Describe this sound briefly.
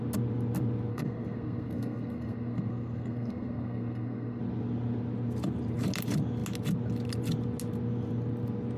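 Slime being handled for ASMR: scattered sharp clicks and pops as it is poked, pressed and stretched, bunched into quick runs in places. A steady low hum runs underneath.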